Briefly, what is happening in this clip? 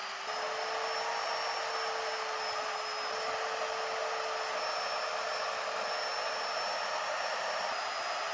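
Wet/dry shop vacuum motor running steadily with a high whine while its hose sucks up fine white powder.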